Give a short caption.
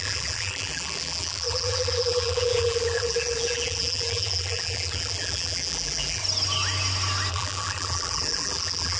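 Woodland ambience: a continuous pulsing chorus of insects chirping high, with birds calling over it, under a low steady hum. It starts and stops abruptly.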